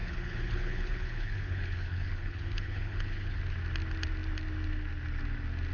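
Yamaha Sidewinder snowmobile's turbocharged three-cylinder engine running steadily at cruising speed on a groomed trail, with wind noise and scattered sharp clicks over it. The engine note shifts slightly about one and a half seconds in.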